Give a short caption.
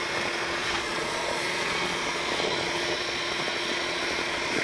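Handheld electric mixer running steadily, its beaters whisking hot heavy cream and milk chocolate in a stainless steel bowl into truffle ganache. The motor hum wavers slightly in pitch under a steady whir of churning liquid.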